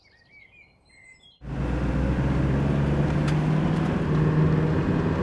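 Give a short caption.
Small birds chirping faintly.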